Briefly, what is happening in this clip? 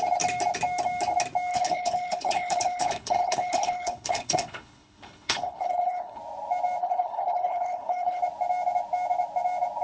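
Hand-sent Morse code (CW) from a ham radio: a steady beep keyed into dots and dashes, with the mechanical clicks of the Morse key on each stroke.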